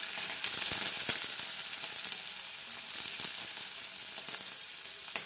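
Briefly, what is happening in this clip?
Chopped carrots, green peas and beans sizzling in hot oil just after being tipped into the kadai.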